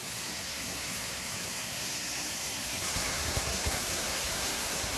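Steady rushing of a small waterfall, growing fuller and brighter about halfway through, with wind rumbling on the microphone around three and a half seconds in.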